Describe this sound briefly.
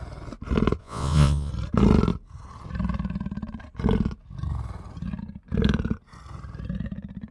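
Cheetah giving low, rasping growls in a run of breaths.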